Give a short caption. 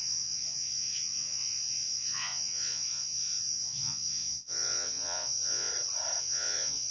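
Insects buzzing steadily in a high-pitched, unbroken drone. Short soft clicks and brief low murmurs are scattered over it.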